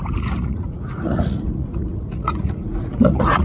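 Water lapping and sloshing against a kayak's side, with small knocks and clicks. Near the end come louder splashes and knocks as a hooked fish is drawn to the surface and into a landing net.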